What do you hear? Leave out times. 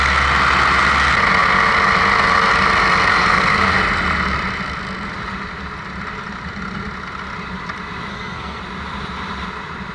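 Paramotor engine and propeller running steadily under power.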